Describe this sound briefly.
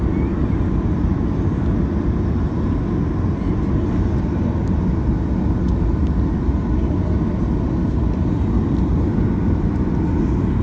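Steady low rumble of a jet airliner's engines and airframe heard inside the passenger cabin as the plane taxis, with the level holding even just before the takeoff roll.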